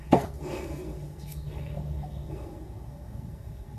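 A single sharp knock from handling paint pots a third of a second in, followed by faint handling and scraping sounds as paint is scooped from a pot with a stick, over a low steady room hum.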